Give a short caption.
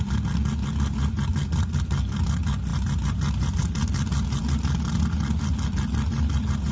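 Drag race car engines idling.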